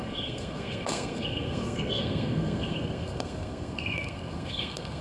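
Birds chirping again and again over a low outdoor rumble, with one sharp click about half a second in and a few fainter clicks of the guards' steps later on.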